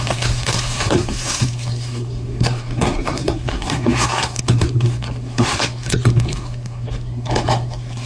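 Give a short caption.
Foil trading-card packs crinkling and being torn open by hand, in irregular bursts of rustling and crackling, over a steady low hum.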